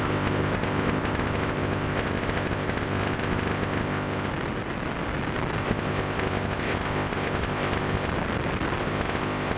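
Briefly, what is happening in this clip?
Steady rush of airflow and engine noise from a Zenith CH200 light aircraft in flight, heard from a wing-mounted camera: wind on the microphone over the drone of the propeller-driven engine.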